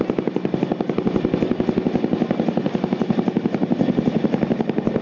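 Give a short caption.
MH-47 Chinook tandem-rotor helicopter hovering low over water: the rapid, steady beat of its two rotors.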